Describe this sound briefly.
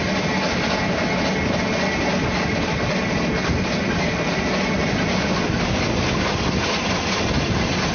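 Steam locomotive A10 No. 6, built by Neilson in 1865, running along the track, heard from its tender: a steady, loud mix of the engine working and the wheels on the rails.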